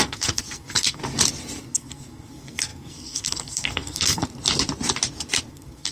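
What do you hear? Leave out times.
Plastic wrapper of a Topps baseball card pack crinkling and tearing as it is worked open by hand, in irregular crackles and rips. The pack is stubborn to open.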